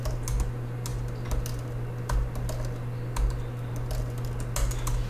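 Typing on a laptop keyboard: irregular key clicks with soft low thuds, starting under half a second in and running for about five seconds, over a steady low hum.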